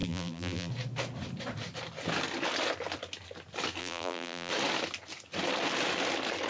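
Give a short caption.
Plastic crinkling and rustling in irregular bursts as a hand in a disposable plastic glove handles kimchi in a stainless steel bowl.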